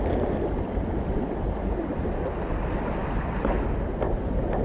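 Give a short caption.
Steady rushing of a river flowing past a cobble bank.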